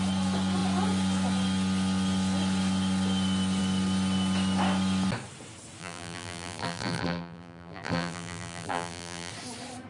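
A workshop machine's electric motor running with a steady hum, stopping suddenly about five and a half seconds in. A few sharp knocks follow.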